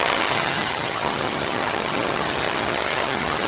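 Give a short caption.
Sea surf breaking and foaming around rocks.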